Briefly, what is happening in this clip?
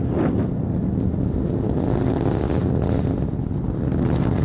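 Delta IV rocket in powered ascent, its RS-68 main engine and two solid rocket motors burning.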